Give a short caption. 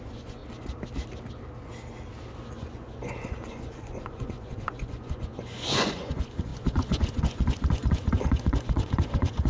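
Hand work on a Lambretta kickstart mounted on its chain case cover as its return spring is preloaded: a low steady hum with small clicks.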